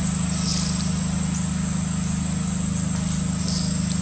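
Steady low mechanical hum of an idling engine, running unchanged. Two faint short high chirps come through it, about a second in and near the end.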